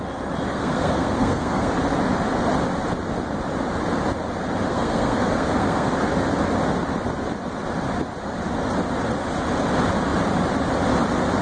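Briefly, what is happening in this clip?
Alugen 6K-I ST portable evaporative air cooler running, its fan blowing a steady rush of air out of the grille and onto the microphone, with small dips and surges in the flow.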